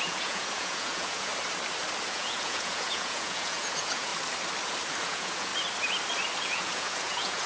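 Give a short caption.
A steady, even hiss.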